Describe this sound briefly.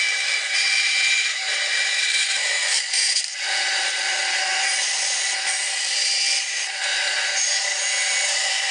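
Bandsaw cutting through brass plate: a steady, grinding blade-on-metal noise.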